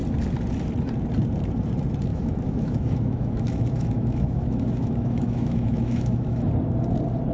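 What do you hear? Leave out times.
Steady low rumble of a Shinkansen bullet train running on its track, heard from inside the passenger car.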